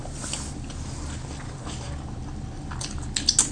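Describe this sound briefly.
Close-up eating sounds: chewing and mouth smacks on barbecued pork ribs, chicken wings and momo, with a few sharp clicks.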